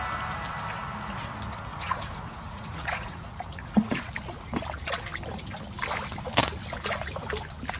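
Bare feet wading through shallow ditch water, with irregular splashing steps about one or two a second.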